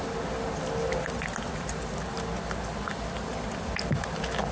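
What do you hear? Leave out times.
Grey tabby cat chewing a chicken strip treat: faint, scattered crunching clicks.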